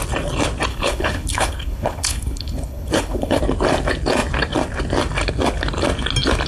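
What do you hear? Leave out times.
Close-up eating sounds: a person slurping and chewing khanom jeen rice noodles with fresh greens, with many irregular crunching and wet mouth clicks.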